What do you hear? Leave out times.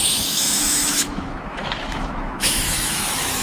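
Aerosol spray-paint can hissing in separate bursts as a black outline is sprayed.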